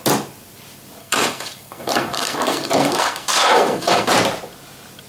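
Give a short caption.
Thin plastic wrapping bags and a clear plastic blister tray crinkling and crackling as they are handled and pulled apart, in irregular bursts with occasional sharp clicks and knocks of the stiff plastic.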